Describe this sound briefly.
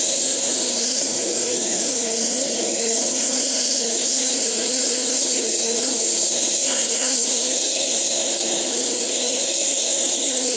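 Compressed-air spray gun with a cup below it hissing steadily as it sprays the final coat of finish, the hiss swelling and easing a little as the gun moves. A steady machine hum runs underneath.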